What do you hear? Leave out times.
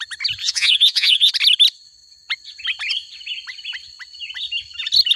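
Sooty-headed bulbul (kutilang) calling in fast, chattering bursts of rapid notes.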